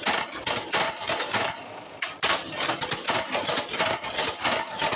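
Automatic 8-gauge wire ring-making machine running, with rapid, irregular metallic clattering and clanking several times a second. There is a brief lull about two seconds in.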